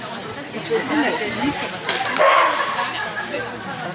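A dog barks once, sharply and loudly, about two and a half seconds in.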